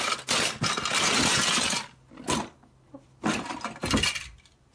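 Loud crash and clatter of hard objects falling and knocking together, about two seconds long, followed by several shorter clatters.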